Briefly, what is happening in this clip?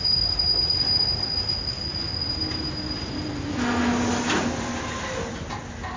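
Freight train wagons rolling past close by behind an E652 electric locomotive.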